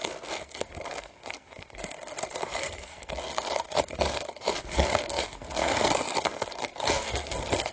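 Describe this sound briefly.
Crinkling and crackling of a thin, stiff textured sheet being bent and handled close to the microphone.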